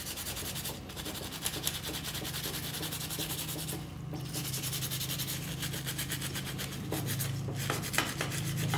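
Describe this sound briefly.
Rapid scrubbing of a small diecast metal model-car body with a brush and scouring pad in a pot of liquid, stripping its paint.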